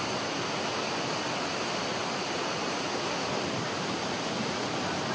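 Steady rushing of a river in flood: a fast, heavy torrent of water running without a break.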